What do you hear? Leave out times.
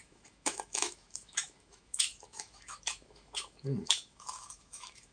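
Chewing and biting close to the microphone while eating chicken wings off the bone: irregular short smacks and crunches.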